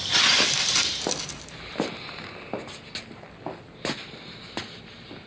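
Hospital privacy curtain pulled shut along its ceiling track, a rattling swish of its hooks lasting about a second and a half. Then a few faint scattered clicks and shuffles, and a short breath near the end.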